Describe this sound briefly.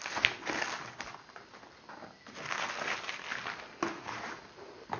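Plastic bubble wrap crinkling and rustling as hands pull it off a boxed lens, in irregular bursts with a few sharp clicks.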